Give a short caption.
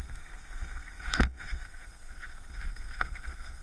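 Mountain bike riding fast down a rocky dirt trail: wind rumbling on the camera's microphone, tyres rolling over dirt and loose stones, and sharp knocks and rattles from the bike hitting rocks.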